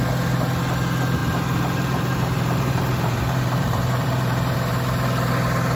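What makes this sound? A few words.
diesel engine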